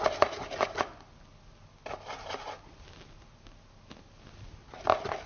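Paintbrush dabbing and scraping through paint on a palette while mixing a colour: clusters of short scratchy taps in the first second, again around two seconds in, and near the end, with quiet gaps between.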